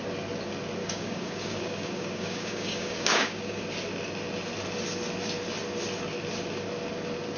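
A sheet of paper towel torn off a roll, one short sharp rip about two and a half seconds in, followed by faint paper rustling as it is used to wipe the mouth. A steady faint hum runs underneath.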